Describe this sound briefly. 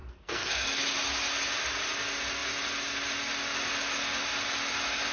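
Personal blender running steadily, blending blueberries and almond milk into a smoothie, with a steady motor hum under the whir.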